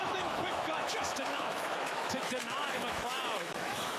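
Ice hockey play heard over arena crowd noise: repeated sharp clacks of sticks, puck and bodies against the boards, with a man's voice over them.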